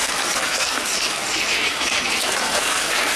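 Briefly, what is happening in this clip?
Hot spring water trickling and splashing over rocks, a steady flowing wash with many small drips and splashes.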